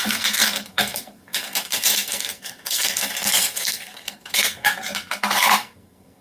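The plastic extension table of a Singer Stylist 7258 sewing machine being pulled off the free arm, with plastic clattering and scraping in a run of irregular bursts that stops about five and a half seconds in.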